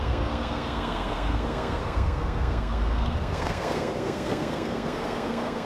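Sea surf breaking and washing up onto a sandy beach: a steady rush of waves and foam.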